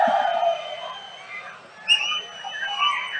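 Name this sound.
crowd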